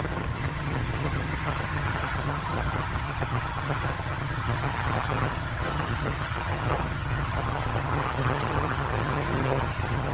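Steady in-cab driving noise of a 2015 Ford F-350 dually pickup under way: a low, even rumble of its turbocharged V8 diesel and the road, with a few faint ticks.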